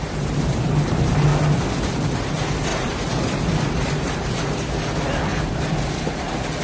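Hailstorm: hail and heavy rain pelting down around a pickup truck, a dense hiss full of small sharp impacts over a steady low hum.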